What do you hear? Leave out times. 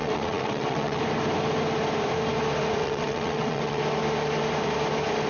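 Cummins ISC inline-six diesel engine of a 2002 Blue Bird CS transit bus running steadily, with a constant steady whine over the engine noise.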